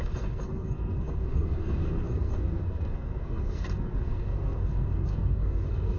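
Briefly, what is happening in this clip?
Heavy truck's diesel engine and road rumble heard from inside the cab while driving, with a few scattered knocks and rattles.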